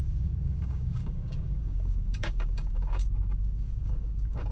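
A 1972 Chevelle SS's 327 small-block V8 running with dual exhaust, heard from inside the cabin as the car pulls away, a steady low rumble. A few light jingling clicks come about halfway through and near the end, from the keys hanging in the ignition.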